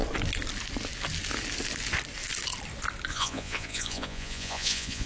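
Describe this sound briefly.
Crisp yugwa, Korean fried glutinous-rice crackers coated in puffed rice, being bitten and chewed close to the microphone: a steady run of small crackling crunches.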